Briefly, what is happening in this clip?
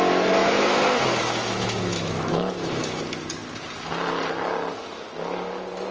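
Historic rally car's engine on a gravel stage, driven hard: the pitch climbs, drops and climbs again through several gear changes. A few sharp crackles come mid-way.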